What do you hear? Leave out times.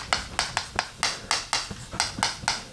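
Chalk tapping and scraping against a blackboard in short strokes while writing.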